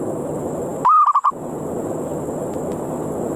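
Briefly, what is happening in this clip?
Zebra dove (perkutut) lure call.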